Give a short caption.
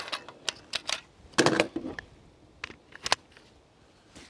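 A 5.56 mm BCM AR-15, run for years without oil or cleaning, firing about thirty-five semi-automatic shots without a stoppage.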